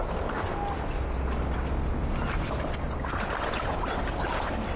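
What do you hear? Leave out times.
Water splashing and sloshing in a shallow rocky stream as someone wades and gropes in it with her hands.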